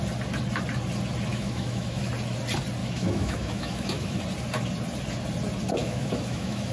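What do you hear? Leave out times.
GE Imagination 10 kg top-load washing machine draining its wash water.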